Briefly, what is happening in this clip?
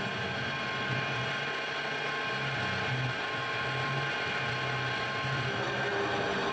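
CNC-converted Precision Matthews benchtop mill machining aluminium angle with an end mill: steady spindle and cutting noise with a constant whine, and a low hum that comes and goes in short stretches as the machine moves.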